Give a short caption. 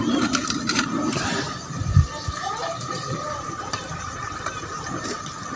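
Masala faintly sizzling and bubbling in a metal pot over a wood fire, with light clicks and handling sounds as boiled potatoes are crumbled in by hand.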